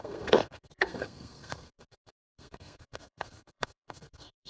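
Scattered light clicks, taps and short scrapes of hand work while a measurement is marked, with a denser run of small clicks in the second half.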